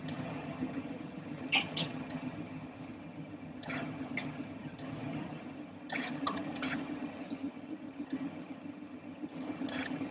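Irregular clicks of a computer mouse and keyboard, about a dozen scattered over the seconds, over a faint steady hum.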